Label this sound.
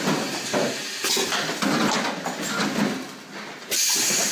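packing machine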